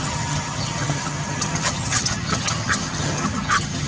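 Light, irregular clacks and knocks of a steel trailer tire leveler and its crank handle being handled, over a steady low rumble. The knocks start a little over a second in.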